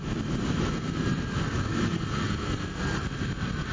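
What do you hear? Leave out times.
Honda CG 150 Fan single-cylinder four-stroke engine running on the road, its pitch rising and falling several times with throttle and gear changes, under a steady rush of wind noise.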